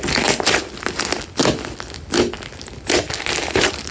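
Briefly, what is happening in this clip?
Thick slime with foam beads mixed in being kneaded and stretched by hand: a run of sticky crackling and squelching, broken by sharp pops as trapped air bubbles burst.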